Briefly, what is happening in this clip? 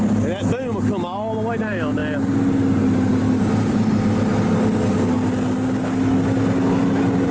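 Heavy diesel engine of a tracked logging machine running steadily under light load as the machine moves on a trailer, its pitch wavering slightly.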